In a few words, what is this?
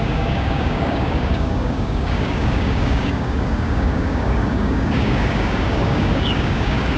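ambient noise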